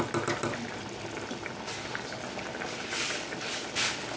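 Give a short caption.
Saucepan of Spanish rice boiling in its cooking water, a steady bubbling hiss with scattered small pops.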